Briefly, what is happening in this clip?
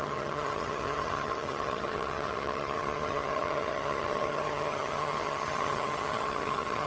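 Bridgeport Series 1 vertical milling machine running, a steady motor hum with several high steady whine tones.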